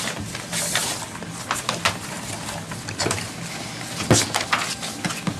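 Sealed bid envelopes and paper sheets being handled and opened at a desk: irregular rustles, clicks and taps, with one louder knock a little past the middle.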